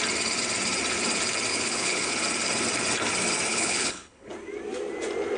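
Milling machine spindle driving a long twist drill into a metal plate: steady cutting noise with the machine's running tones. It cuts off about four seconds in, and a boring bar then cuts the hole with a lower, steady sound.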